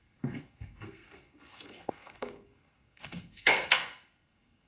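Hands handling a power cable and a paper instruction manual: a few short rustles and light knocks, the loudest just before four seconds in, then it goes quiet.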